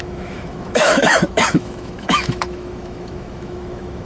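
A person coughing several times, in short loud bursts between about one and two and a half seconds in.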